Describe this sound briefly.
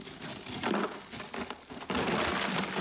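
Crushed ice being poured and pushed over a plucked chicken: crunching and clinking of ice chunks in several bursts.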